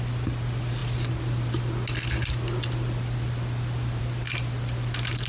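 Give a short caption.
Light clicks and taps of hard plastic as a Transformers Studio Series Dino action figure and its small black blade accessory are handled and fitted, coming in scattered little clusters.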